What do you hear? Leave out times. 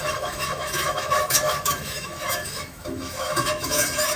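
Wire whisk stirring flour into melted butter in an enamel-lined pot, its metal loops scraping and ticking against the pan in quick, uneven strokes as a roux forms.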